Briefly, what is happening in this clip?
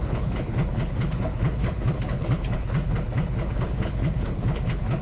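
Boat engine running steadily at a constant speed, a loud low drone with a fast even rhythm.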